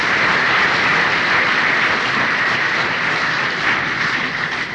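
Concert audience applauding, on an old cassette recording; the clapping dies away near the end.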